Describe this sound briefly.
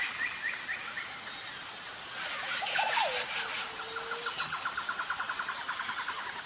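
Outdoor nature ambience: songbirds chirping and trilling over a steady high insect drone.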